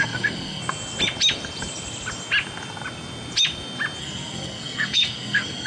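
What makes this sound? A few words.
American robin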